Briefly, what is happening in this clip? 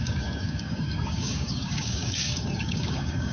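Fish splashing at the water's surface as they snatch bits of food floating on it.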